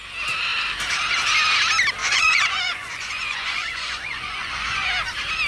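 A flock of Major Mitchell's cockatoos calling, many wavering, overlapping calls at once.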